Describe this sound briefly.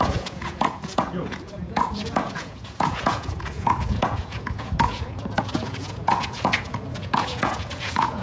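A one-wall handball rally.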